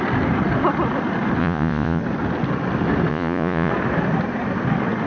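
Steady rumbling noise with the murmur of a crowd's voices.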